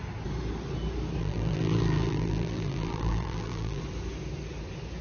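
Pickup truck's engine running as it moves along a wet street, with tyre noise on the road. The engine hum swells and is loudest about one and a half seconds in, then fades back.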